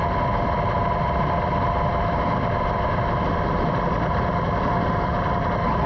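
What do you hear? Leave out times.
Motorcycle engine running at steady cruising speed, heard over heavy wind noise on the bike-mounted microphone; the low drone shifts slightly in pitch a couple of times.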